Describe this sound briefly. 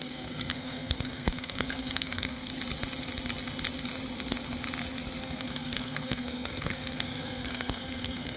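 Flux-cored arc welding arc crackling and sizzling steadily with CO2 shielding, laying the seventh pass.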